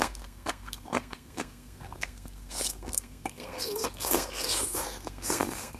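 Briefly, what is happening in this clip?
Close-up eating of grilled skewered food.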